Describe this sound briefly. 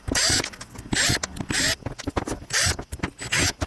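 Hands taking apart a Hercules High Torque cordless impact wrench: its glass-filled nylon housing and metal parts click, knock and scrape, with short scratchy bursts throughout.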